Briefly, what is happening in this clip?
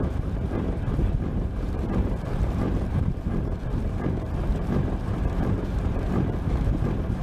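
Steady rushing noise inside the cockpit of a pedal-powered human-powered aircraft under way: airflow over the fairing and the pedal drive, heavy at the low end, with no breaks.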